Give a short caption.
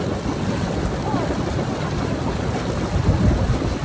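Water splashing and churning as a person kicks and beats it in a hot tub, with wind buffeting the microphone.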